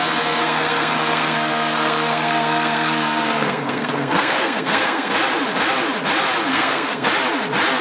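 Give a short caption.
Honda RC166 250 cc inline-six four-stroke racing engine running on the stand.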